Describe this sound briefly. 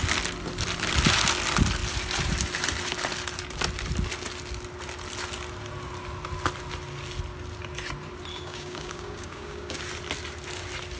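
Plastic bag and bubble-wrap packaging crinkling and rustling in the hands as a parcel is unwrapped.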